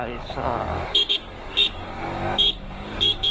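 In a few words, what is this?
vehicle horn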